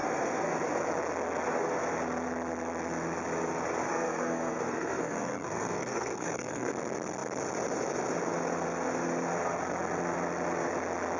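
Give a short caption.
Inside the cabin of a Super Decathlon in flight: its Lycoming four-cylinder engine and propeller drone over rushing air.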